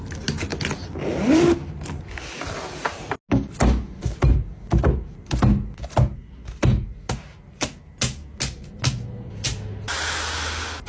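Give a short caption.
Rapid series of sharp plastic clicks and taps as highlighters, pens and a small plastic spray bottle are handled and set down on a desk, with a couple of short hisses.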